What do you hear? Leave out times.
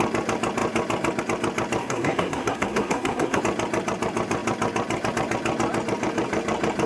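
Boat engine running steadily with an even, rapid pulse.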